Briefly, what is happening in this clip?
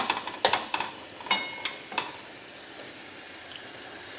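Sauce sizzling in a frying pan while a spoon stirs it, with irregular knocks of the spoon against the pan, some ringing briefly.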